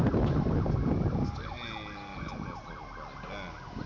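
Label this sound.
siren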